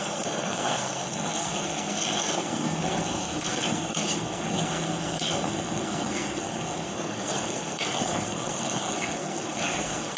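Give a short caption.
A steel spoon stirring a thick, dry coconut-paste curry of raw mango and drumstick in a clay pot, giving scattered scrapes and sharp clicks against the pot, over a faint steady sizzle from the pot on the flame.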